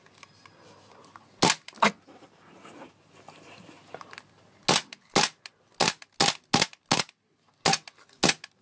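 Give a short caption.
Gas blowback airsoft pistol firing single shots, the slide snapping back each time.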